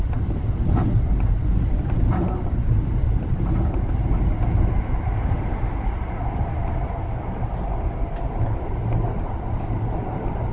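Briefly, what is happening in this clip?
Toei Shinjuku Line subway train running through a tunnel, heard from inside the front car: a steady low rumble of wheels on rail.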